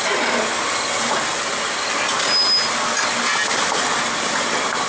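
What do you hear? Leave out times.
Range Rover Classic 4WD crawling slowly over a rock ledge, its engine running low and steady.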